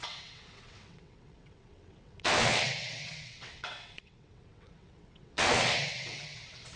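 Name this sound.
rifle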